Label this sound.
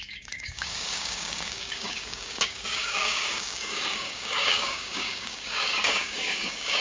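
frying onions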